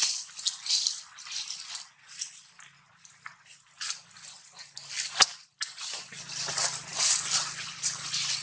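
Long-tailed macaque chewing food: irregular wet clicks and smacks, with one sharp click about five and a half seconds in.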